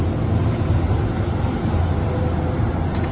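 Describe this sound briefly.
Diesel engines of tracked excavators running steadily under load as they work collapsed-building rubble, with a few sharp knocks now and then.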